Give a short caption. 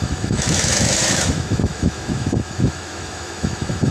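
Cordless electric drill-driver run in short bursts, its motor whining up to speed and back down.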